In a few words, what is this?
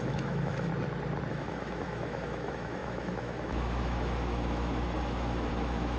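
room tone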